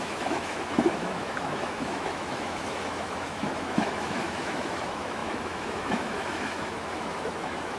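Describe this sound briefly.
Shallow rocky stream flowing steadily.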